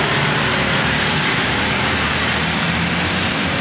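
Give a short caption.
Steady road traffic: cars and motorcycles passing, their engines giving a continuous low hum under an even noise.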